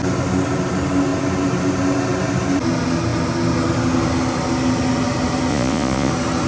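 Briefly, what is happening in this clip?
Steady drone of a taxiing ATR 42 twin-turboprop's engines and propellers, heard from inside a car along with the car's own engine and cabin noise.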